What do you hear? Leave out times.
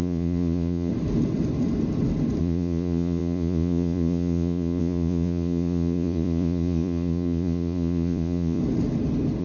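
Cabin sound of a Boeing 737-800 during its takeoff roll and liftoff: the CFM56-7B engines at takeoff thrust give a loud, steady, deep rumble, with a faint steady whine above it.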